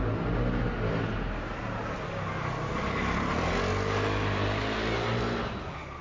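A car passing by on a street: the engine and tyre noise swells to its loudest about three and a half seconds in and then dies away over a low traffic rumble. Near the end the whole street sound fades down.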